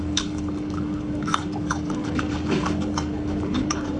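Close-up chewing of raw garlic: irregular crisp crunches, several a second, over a steady low hum.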